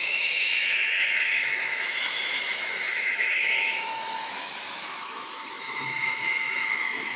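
Agaro Royal cordless mini handheld vacuum cleaner running, its 100-watt motor and suction airflow making a steady high rushing whine as the brush nozzle sucks up debris along a floor edge. The rushing note shifts slightly as the nozzle moves over the floor.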